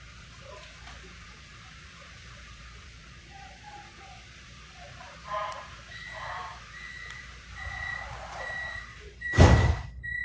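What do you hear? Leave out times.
Subway train's door-closing warning.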